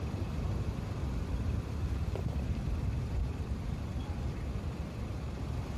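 Steady low outdoor rumble, with a single light click about two and a half seconds in and a quick swish of a long surf-casting rod being whipped overhead at the very end.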